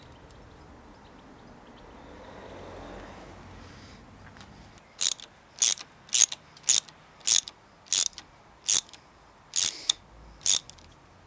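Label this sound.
ratchet wrench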